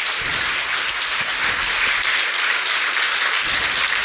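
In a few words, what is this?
applause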